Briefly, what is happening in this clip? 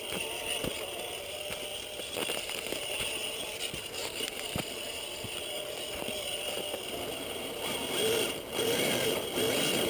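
RC scale crawler's brushed electric motor and geared drivetrain whining as it crawls over rock, the pitch rising and falling with the throttle.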